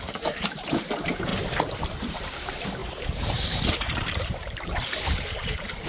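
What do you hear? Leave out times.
Wind and water lapping around a small boat, with scattered small clicks and knocks from handling line and tackle.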